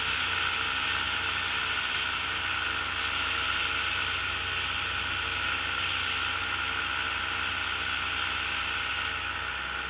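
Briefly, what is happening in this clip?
Powered paraglider (paramotor) engine and propeller droning steadily in flight, with wind rushing over the microphone.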